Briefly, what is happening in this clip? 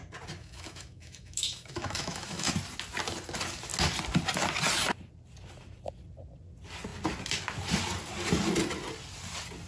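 Unboxing a corrugated cardboard shipping box: scissors slitting packing tape, the tape tearing and peeling off, and cardboard flaps crinkling, scraping and knocking as the box is opened and a shoebox is pulled out. Irregular rustles and sharp clicks, louder in a few bursts.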